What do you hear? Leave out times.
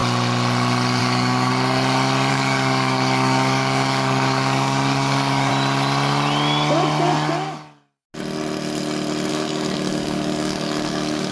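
Portable fire pump engine running at high revs, pumping water to the hose lines, with a steady note that creeps slightly higher.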